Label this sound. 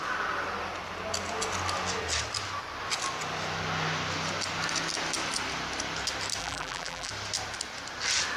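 kitten chewing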